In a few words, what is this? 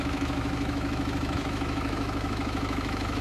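truck engine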